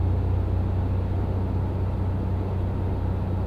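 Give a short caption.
Steady drone inside the cabin of a 1957 Cessna 180 on final approach: its 230-horsepower Continental O-470 six-cylinder engine and propeller running at reduced power, with airflow noise over a strong low hum.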